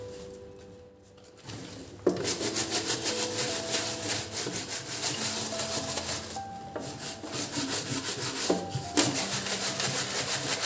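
Stiff bristle brush scrubbing a wet, soapy black bag in a stainless-steel sink, in rapid back-and-forth strokes. The scrubbing starts about two seconds in and breaks off briefly twice.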